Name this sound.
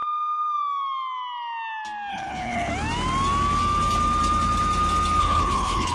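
siren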